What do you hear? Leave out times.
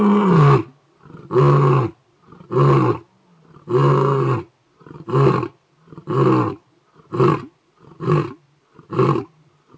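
Male African lion roaring.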